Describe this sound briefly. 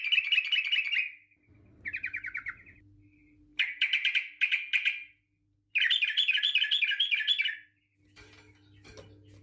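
Yellow-vented bulbul (trucukan) singing in repeated bursts.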